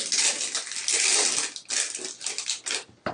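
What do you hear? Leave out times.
Foil trading-card pack wrappers crinkling and tearing as packs of cards are opened and handled, in irregular bursts with three louder crinkles spread through.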